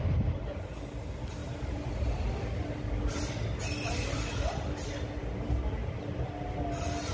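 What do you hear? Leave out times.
Passenger train coach running along the track, a heavy steady rumble of wheels on rail.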